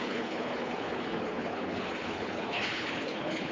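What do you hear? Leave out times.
Ikarus 280 trolleybus heard from inside while driving.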